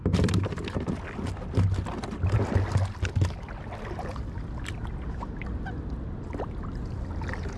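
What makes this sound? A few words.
kayak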